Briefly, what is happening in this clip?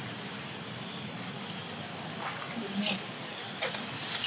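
Steady, high-pitched insect chorus of crickets or cicadas in tropical forest.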